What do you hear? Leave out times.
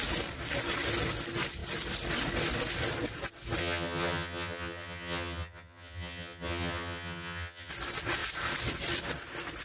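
Strands of small neodymium ball magnets clicking and rattling as they are pulled from a pile and snapped down onto a sculpture of magnet balls.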